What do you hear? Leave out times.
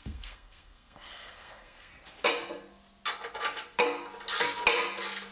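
Ratchet spanner driving a bolt home until it seats.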